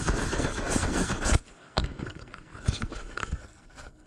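Fingers rubbing and wiping an action camera's lens right on top of its microphone: a loud scraping rub for about a second and a half, then scattered knocks and clicks as the camera is handled.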